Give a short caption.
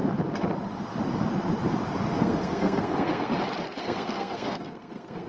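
Wind noise on a shoulder-mounted camera's microphone as a Honda PCX 125 scooter is ridden.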